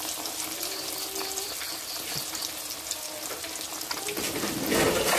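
Patties shallow-frying in hot oil in a wok: a steady sizzle with many small crackles and pops. Near the end comes a brief, much louder rush of noise.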